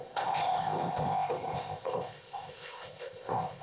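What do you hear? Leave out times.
Wooden spoon stirring in a stainless steel cooking pot.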